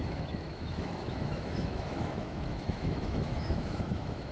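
Autorack freight cars rolling slowly past on steel wheels: a steady rumble of wheels on the rails with a dense run of low knocks.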